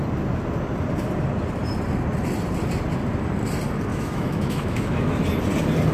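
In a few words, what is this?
traffic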